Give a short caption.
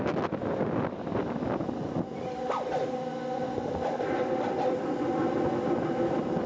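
Motorcycle engine running while riding in traffic, its pitch held steady for long stretches and shifting at a few points with throttle and gear changes, over rushing air noise. The playback is sped up, which raises the pitch.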